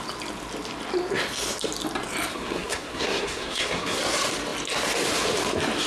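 Close-up chewing of a sandwich with a crispy battered cod fillet: moist, crunchy mouth sounds with many small irregular clicks. A rustle of a paper towel roll being handled comes in partway through.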